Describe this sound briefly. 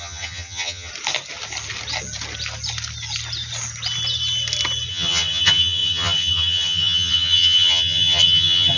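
Goats chewing and tearing cabbage leaves: a steady stream of crisp crunching clicks.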